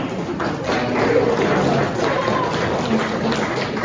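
A small group applauding, scattered hand claps with a few voices among them.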